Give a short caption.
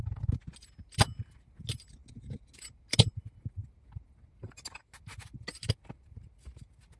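Hands and a spoon working dough on a silicone baking mat.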